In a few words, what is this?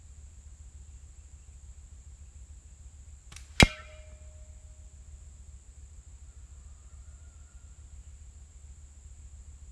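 slingshot shot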